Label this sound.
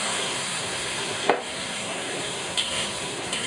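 wok stir-frying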